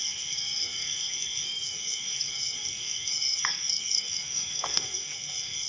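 Night insects, crickets, chirping in a steady high pulsing chorus of about four pulses a second, with a couple of faint short clicks in the middle.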